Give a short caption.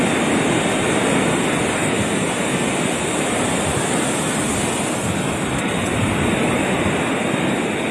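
Ocean surf breaking on the shore and rocks in a steady, continuous rush of churning water.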